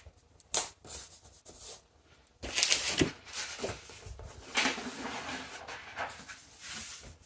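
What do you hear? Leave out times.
Hands handling picture-frame parts: scattered short clicks, taps and crinkles of plastic and paper.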